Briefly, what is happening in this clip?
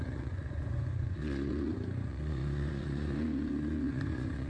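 Dirt bike engine being ridden, its pitch rising and falling continuously as the throttle is worked, with a few sharp knocks along the way.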